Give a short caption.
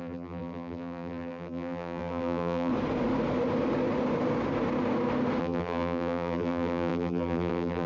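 Intercity passenger train running slowly along a station platform road.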